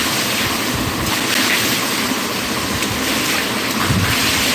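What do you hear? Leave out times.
Steady rushing noise, like air or a fan blowing, with uneven low rumbles now and then.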